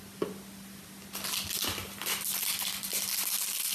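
A light tap of a small plastic toy figure set down on a cardboard box, then from about a second in, continuous crinkling and rustling of toy packaging being unwrapped.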